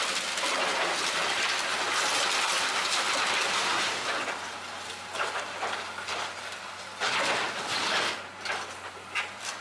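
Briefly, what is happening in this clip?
Excavator demolishing a wood-framed building: timber, roofing and siding cracking, splintering and crashing down in several heavy loud stretches, over the steady hum of the machine's engine.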